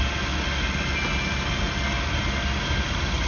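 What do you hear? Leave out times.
Land Rover engine and drivetrain heard from inside the cabin while driving along a rough lane: a steady low drone with road noise, holding an even pace throughout.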